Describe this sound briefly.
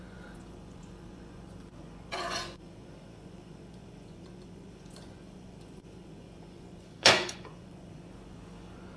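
Kitchenware clinking.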